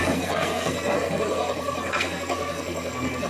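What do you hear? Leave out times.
JCB 3DX backhoe loader's diesel engine running steadily under hydraulic load while the backhoe bucket tips mud into a tractor trolley.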